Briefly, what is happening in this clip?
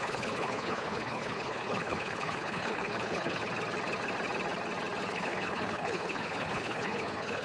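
Small engine running steadily at an even idle.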